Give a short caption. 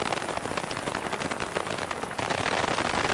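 Loud rushing and crackling buffeting of airflow and engine noise on a microphone mounted under a Piper Cherokee's wing, as the light aircraft rolls down the runway and lifts off.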